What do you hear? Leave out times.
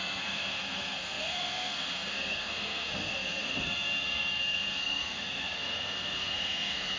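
Green Mamba jet car's jet engine running with a steady roar, its high whine slowly rising in pitch as the turbine spools up.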